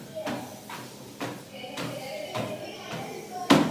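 A child's footsteps on a motorised treadmill belt set to its lowest speed: a few light, irregular thumps as he starts walking.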